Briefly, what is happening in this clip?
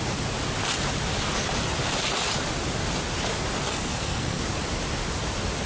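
Steady even hiss.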